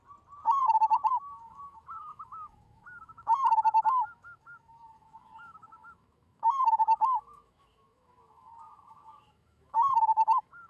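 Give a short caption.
Zebra dove (perkutut) cooing.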